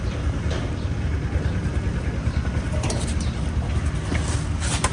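Steady low rumble of outdoor background noise, with a few light clicks and taps about three seconds in and again near the end.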